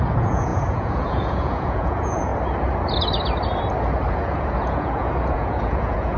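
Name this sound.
bird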